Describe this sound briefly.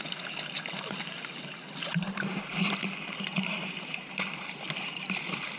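Seawater splashing and lapping around a swimmer, with many short sharp splashes scattered throughout.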